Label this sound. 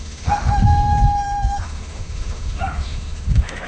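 animal call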